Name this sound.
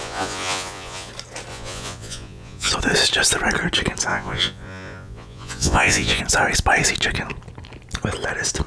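paper wrapper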